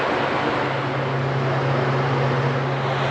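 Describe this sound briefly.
Large commercial mixer running with a steady motor hum, its paddle churning a thick nougat mixture in the bowl.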